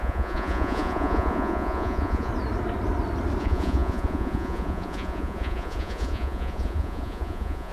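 Jet engines of a Boeing twin-engine airliner climbing out after takeoff: a steady deep rumble with a broad roar above it, easing slightly toward the end as the aircraft draws away.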